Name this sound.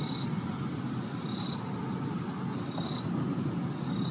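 insects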